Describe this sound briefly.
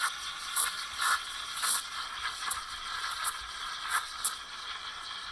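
Steam wand of a Petrus PE3320 espresso machine, its large frothing tip removed, frothing milk in a stainless steel pitcher.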